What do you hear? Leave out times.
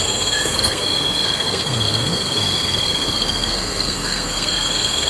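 Insect chorus in tropical forest.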